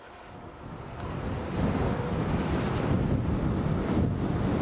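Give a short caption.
Wind rushing over the microphone of a camera on a moving e-bike.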